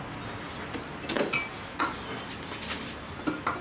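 Several sharp metallic clinks and knocks as the metal housing of a vintage National electric drill is handled and freed from a steel bench vise, the loudest cluster about a third of the way in with a brief high ring.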